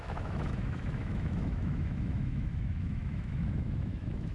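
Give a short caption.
Wind buffeting the action camera's microphone, over the rumble and rattle of a downhill mountain bike rolling over a dirt trail. Loud and steady throughout.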